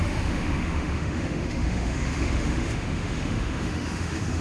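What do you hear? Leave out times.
Steady outdoor street ambience: a low rumble of road traffic with wind on the microphone.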